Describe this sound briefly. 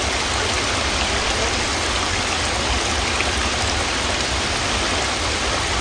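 Waterfall cascading: a steady, unbroken rush of falling water, with a faint thin high tone above it.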